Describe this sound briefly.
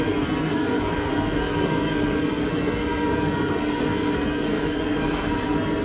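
ALLES ALCK6163X1500 CNC lathe machining under flood coolant: the spindle and chuck run steadily with the coolant spraying. It makes a constant mechanical hum with a fixed whine that does not change.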